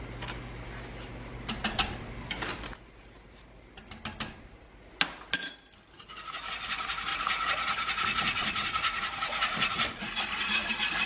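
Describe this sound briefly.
Wire whisk beating cook-type Clear Jel thickener into pineapple juice and sugar in a saucepan.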